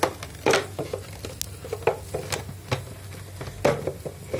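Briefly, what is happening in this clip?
Hard plastic clicks and knocks as the juice container is slid out of the front of a juicer and handled.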